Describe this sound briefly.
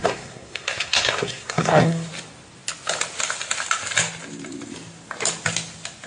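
Irregular plastic clicks and knocks from an Epilady epilator's plastic housing being snapped shut and handled.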